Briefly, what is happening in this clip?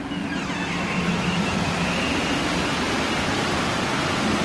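Steady rush of splashing water from an indoor water park's fountains and play-structure water features, with distant voices mixed in.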